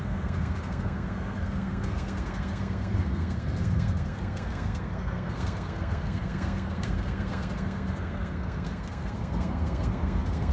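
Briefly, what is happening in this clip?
Bus engine and road noise heard from inside the cabin, a steady low drone.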